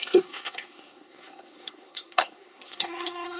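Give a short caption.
Work noises from fitting a shower tray.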